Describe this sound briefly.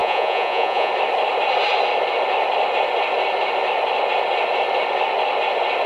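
O-gauge model trains running on three-rail track: a steady rolling clatter of wheels and motors.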